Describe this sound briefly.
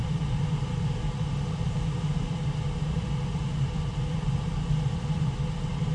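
Steady low rumble of rushing water from Brooks Falls and the rapids below it, unbroken throughout.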